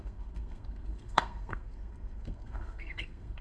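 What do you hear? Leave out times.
White domestic duck quacking in short calls, with quick clicks and taps as its bill pecks at tomato pieces held in a hand.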